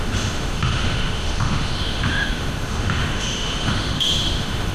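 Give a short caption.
Basketball bouncing on a hardwood gym floor, a handful of irregular bounces, with short high sneaker squeaks from players running on the court.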